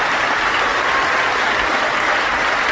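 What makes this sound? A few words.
applause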